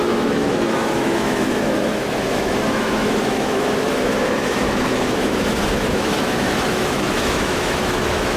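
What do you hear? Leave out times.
Motorboat engine running.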